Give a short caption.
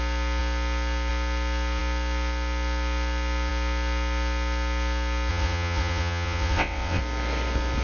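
Steady electrical mains hum: a low buzz with many even overtones, unchanging throughout, over faint hiss.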